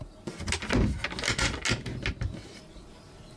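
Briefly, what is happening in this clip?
Wooden locker doors knocking shut and small stainless steel turn latches clicking as they are fastened by hand: a quick run of clicks and knocks.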